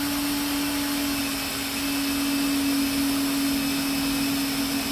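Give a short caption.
Cordless drill running steadily under load, drilling into the blind's rail on a carpeted plywood frame.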